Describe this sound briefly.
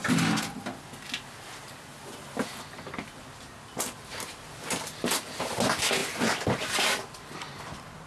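Knocks and clatters of cables and a power plug being handled.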